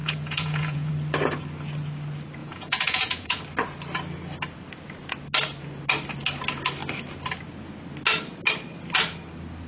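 Socket wrench ratchet clicking on the transmission drain plug as it is run back in: a quick run of clicks about two and a half seconds in, then single sharp clicks scattered through.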